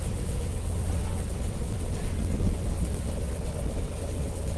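Motorboat engine running steadily under way, a continuous low drone, with water rushing in the wake behind the stern.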